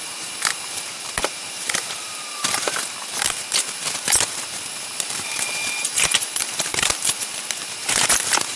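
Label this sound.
clicks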